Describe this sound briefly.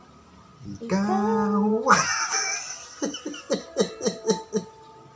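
A man sings a short last note.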